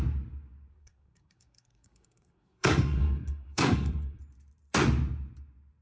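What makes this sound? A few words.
rifle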